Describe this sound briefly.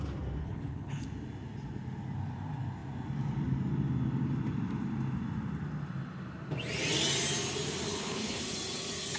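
Car wash vacuum hose sucking air at the nozzle.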